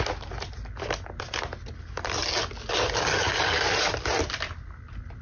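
Brown paper mailer being crinkled and torn open by hand: scattered crackles, then a denser, louder stretch of rustling and tearing about two and a half seconds in.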